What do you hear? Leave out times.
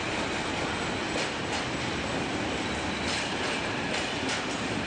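Long freight train of covered bogie hopper wagons rolling past at a steady speed, its wheels clicking over rail joints in a continuous rumble.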